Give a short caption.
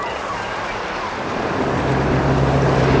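Soft sea ambience.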